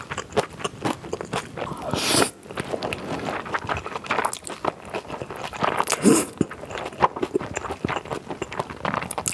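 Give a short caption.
Close-miked eating of jjajang noodles in black bean sauce: noodles slurped into the mouth and chewed wetly, with crunchy bites in among the chewing.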